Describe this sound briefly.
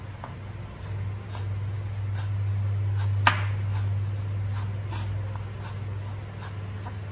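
Chef's knife dicing a yellow bell pepper on a wooden cutting board.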